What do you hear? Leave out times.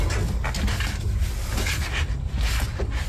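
Footsteps going down a staircase.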